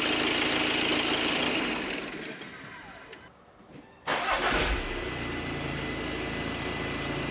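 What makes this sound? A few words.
car engine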